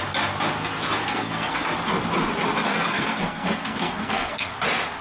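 Quick, repeated scraping strokes of a blade on drywall, about two or three a second, trimming and scraping the patch area flush.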